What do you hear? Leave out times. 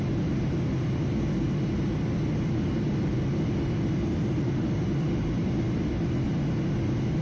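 Steady cabin noise inside a Boeing 737-800 in flight: an even low rumble of airflow and its CFM56-7B jet engines, heard from a window seat over the wing.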